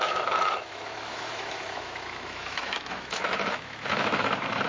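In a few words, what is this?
4x4 engine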